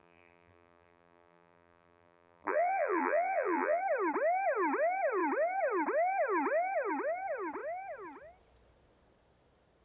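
A siren cycling quickly in pitch, each cycle a sharp rise and a slower fall, about two a second. It comes in suddenly about two and a half seconds in and fades away about six seconds later.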